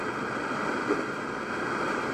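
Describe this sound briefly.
Worldstar MBR-1 multi-band radio's speaker giving a steady static hiss, with faint, broken voice fragments under it: a weak signal or the gap between stations.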